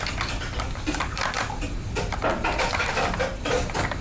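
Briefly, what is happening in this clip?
Catit Play Circuit plastic track toy rattling and clattering as a kitten bats at it.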